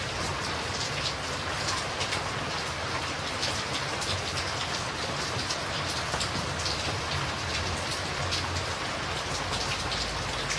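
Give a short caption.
Steady water noise, thick with many small sharp drips and splashes.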